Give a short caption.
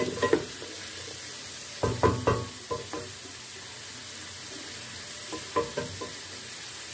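Diced capsicum, carrot and onion frying in oil and butter in an aluminium pan, with a steady sizzle.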